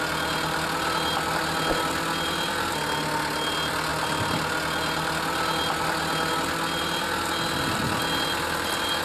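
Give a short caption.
Truck engine idling steadily.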